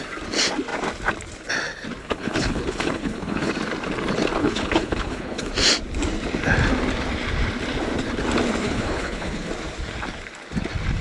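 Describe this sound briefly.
Mountain bike riding down a rocky dirt trail: tyres crunching over dirt and loose stones, with wind rumbling on the microphone and a few sharp clatters.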